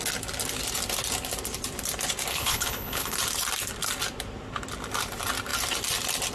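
Clear plastic packaging bags crinkling and rustling as they are handled, in a run of irregular crackles with one louder crinkle about three seconds in.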